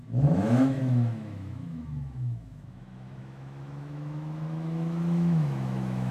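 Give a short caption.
Toyota 4Runner engine heard from outside through a MagnaFlow Overland Series cat-back exhaust with a single straight-through muffler.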